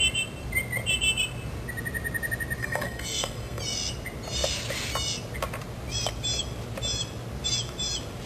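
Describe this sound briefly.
Birds chirping.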